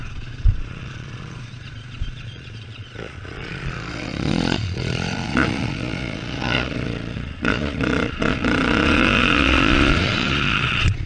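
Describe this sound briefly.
Dirt bike engine running at an easy pace on a motocross lap, heard from a helmet-mounted camera.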